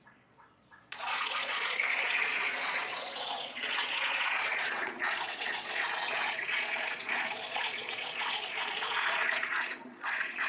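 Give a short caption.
Water churning and splashing in a plastic tub, stirred up by a small homemade water-jet thruster (an electric motor in a PVC pipe) running underwater.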